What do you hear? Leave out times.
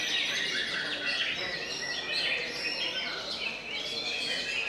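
White-rumped shamas (murai batu) singing without pause: a dense, unbroken run of overlapping whistled and trilled phrases.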